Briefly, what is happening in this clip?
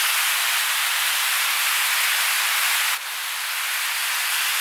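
Steady rush of river water, an even hiss without distinct events.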